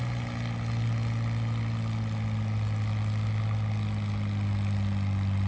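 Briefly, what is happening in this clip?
Farm stock diesel tractor engine running hard under load.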